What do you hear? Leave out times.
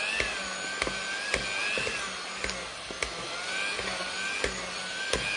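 Electric hand mixer with twin dough hooks kneading bread dough in a bowl.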